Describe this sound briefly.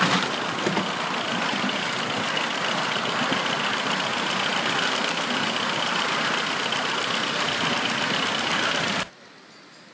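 3½-inch gauge live-steam model LMS Stanier 8F 2-8-0 and its train running along the track: a steady hissing rumble.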